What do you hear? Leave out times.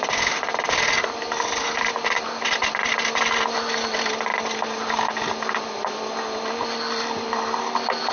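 Irregular scratching, rubbing and small sharp clicks of close hand work on a Konica EFJ compact film camera while its light seals are being replaced.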